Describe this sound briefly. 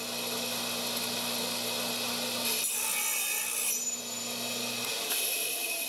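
Radial arm saw with a thin fret-slotting blade running and cutting the nut slot through an ebony fretboard, in several passes.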